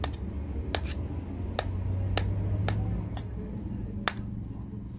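Metal spoon clinking against a stainless steel bowl while mashing boiled potatoes: about ten sharp clinks at uneven intervals, over a steady low hum.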